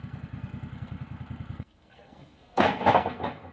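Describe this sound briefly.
Lucas Mill portable sawmill running, its gasoline engine driving the circular blade as it saws through a log.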